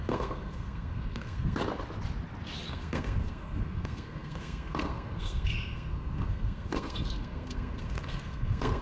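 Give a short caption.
Tennis balls struck by rackets and bouncing on a hard court during a baseline rally.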